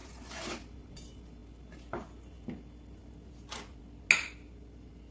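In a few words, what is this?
mixing bowl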